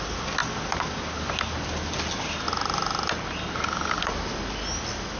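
Shar-Pei puppies at play: a short puppy cry near the start, then scattered soft ticks and taps and a brief buzzy puppy growl or whine partway through. Faint bird chirps come near the end.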